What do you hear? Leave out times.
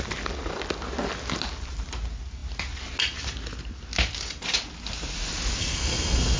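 Footsteps and handling rustle of someone moving over a littered floor, with scattered sharp clicks and knocks.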